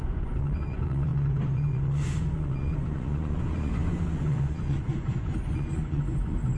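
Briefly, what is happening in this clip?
2010 Pierce Arrow XT fire engine running as it pulls up.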